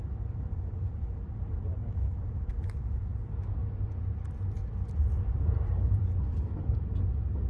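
Steady low running rumble of a moving train, heard inside the passenger cabin, with a few faint light clicks and crinkles of plastic packaging being handled.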